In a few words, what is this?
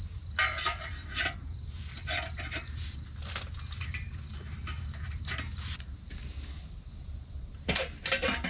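cricket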